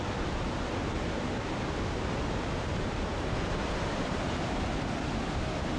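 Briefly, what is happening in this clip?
Waterfall and the rocky stream below it rushing in a steady, even roar of water.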